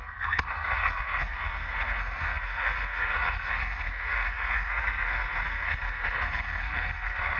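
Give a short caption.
Steady rumble and hiss of an RC car driving over snow, picked up by a camera mounted on its body.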